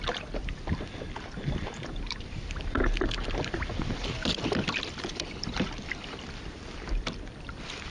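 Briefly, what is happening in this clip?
Steady wind and water noise around a kayak at sea.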